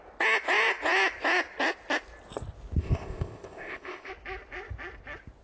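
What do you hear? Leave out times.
Mallard hen-style quacking.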